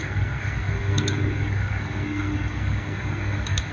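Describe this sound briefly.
Computer mouse button clicking.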